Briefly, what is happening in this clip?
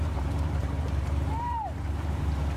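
Fishing boat's engine running steadily under the splashing of tuna thrashing in the net.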